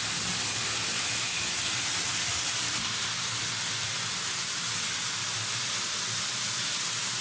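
Märklin H0 model trains rolling on stamped-steel M-track: a steady rushing hiss of the wheels on the metal track, over a faint low hum. It eases off slightly about two and a half seconds in.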